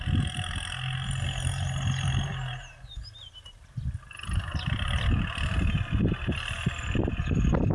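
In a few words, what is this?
tractor engine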